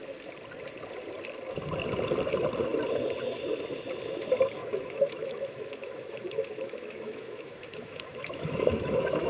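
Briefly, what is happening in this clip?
Scuba regulator breathing underwater.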